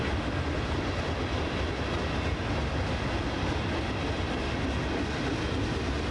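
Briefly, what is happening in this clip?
Freight cars of a long mixed freight train rolling past: gondolas, covered hoppers and tank cars, with the steady rumble of steel wheels on the rails.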